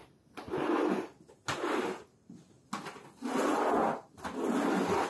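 Floor squeegee scraping soapy water and foam across a rough, wet concrete floor in about five pushing strokes, roughly one a second.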